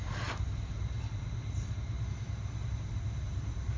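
Steady low background hum, with a faint brief handling noise about half a second in as the wire and model are handled.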